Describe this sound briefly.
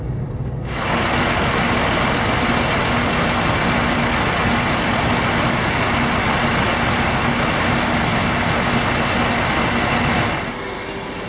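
Bus running with a steady low engine and road rumble.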